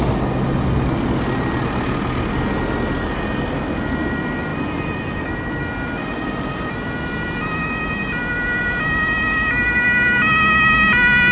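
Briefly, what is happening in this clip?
Two-tone emergency-vehicle sirens (German Martinhorn) alternating between two pitches, more than one horn sounding together, over passing road traffic.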